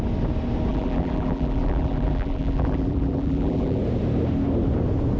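25 hp Mercury four-stroke outboard motor running at a steady speed underway, its even hum mixed with wind buffeting the microphone and water rushing past the hull.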